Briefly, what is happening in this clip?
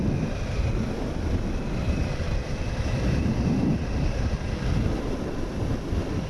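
Harley-Davidson Pan America's V-twin engine running at a steady cruise, mixed with road and wind noise from the moving bike.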